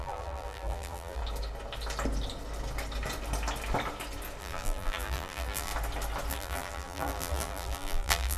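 Beaten egg frying in hot oil in a clay cazuela over a wood fire: a steady crackling sizzle, with two sharper clinks near the end.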